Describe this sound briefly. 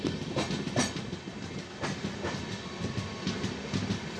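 A moving passenger train heard from its open coach doorway.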